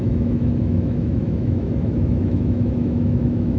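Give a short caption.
Steady drone of an airliner cabin in flight, engine and airflow noise with a constant low hum, heard from a passenger seat.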